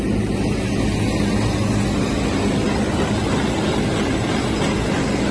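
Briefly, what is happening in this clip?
FS SHARK N1100 corrugated-box inspection machine running: a steady mechanical drone from its belt conveyor and motors, with a constant low hum.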